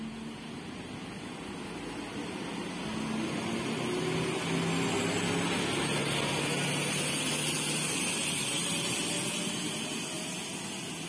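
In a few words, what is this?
diesel railcar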